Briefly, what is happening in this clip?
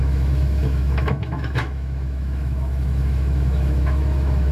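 Hitachi 110 excavator's diesel engine running steadily while digging, with scattered sharp knocks.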